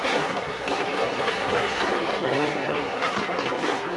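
River water rushing steadily, with a single sharp click or knock about three seconds in.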